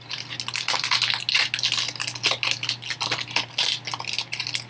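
2019 Contenders trading-card packs and cards being handled: dense, rapid crinkling and rustling of pack wrappers and card stock.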